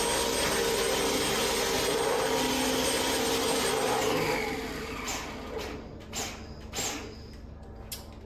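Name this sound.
vacuum cleaner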